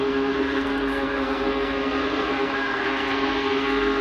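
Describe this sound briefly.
Distant steam whistle of Union Pacific Big Boy No. 4014 sounding one long, steady chord as the locomotive approaches.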